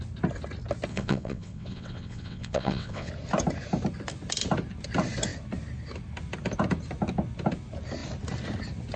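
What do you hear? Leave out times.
Scattered small clicks, taps and rustles of hands and metal working a new TFI ignition module into place on the distributor in an engine bay, over a low steady hum.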